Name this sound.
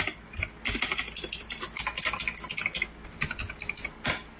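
keyboard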